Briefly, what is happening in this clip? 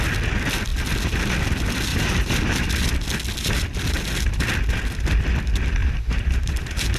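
Strong wind buffeting an action-camera microphone with a low rumble, over the continuous hiss and scrape of skis sliding on wind-blown snow.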